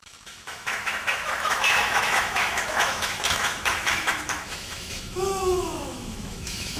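A quick, irregular run of clattering taps and clicks, then near the end a drawn-out vocal cry that falls in pitch.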